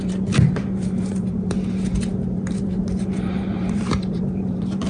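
Baseball trading cards being flipped through by hand: faint slides and light clicks of card stock, with a sharper tap about half a second in and another near the end, over a steady low hum.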